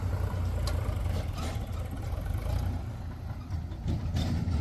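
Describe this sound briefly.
Diesel engines of a JCB 3DX backhoe loader and tractors running, the engine sound swelling and easing as they work.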